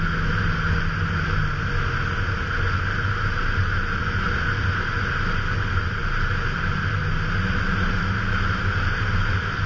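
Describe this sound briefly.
1995 Ford F-150's 5.0 L (302) V8 exhaust.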